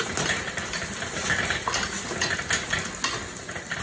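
GOPLUS elliptical cross trainer being pedalled: a steady whirr from its flywheel with faint, irregular clicks from the pedal linkage.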